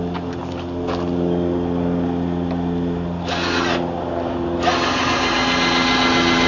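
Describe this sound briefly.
Knocks and handling of timber on a workbench.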